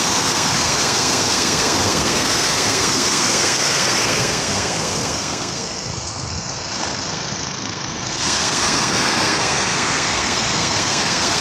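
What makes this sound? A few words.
ocean surf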